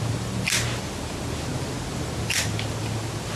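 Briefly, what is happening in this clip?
Hair-cutting scissors snipping through curly hair.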